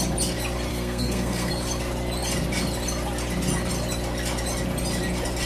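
Small rodents scratching and rustling in their tank, a string of quick, irregular light clicks and scrapes over a steady low hum.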